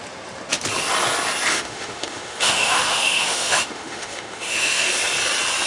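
Aerosol can of whipped cream spraying in three hissing spurts, the last the longest.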